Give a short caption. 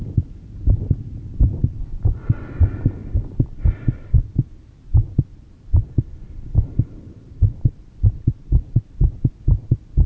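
A human heartbeat heard through a stethoscope.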